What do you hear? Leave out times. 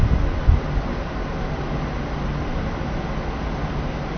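A round high-velocity fan and three box fans running together on medium speed.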